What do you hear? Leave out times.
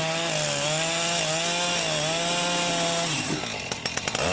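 Petrol chainsaw cutting into a green ash beam, its engine note dipping and climbing as it is throttled and loaded in the cut.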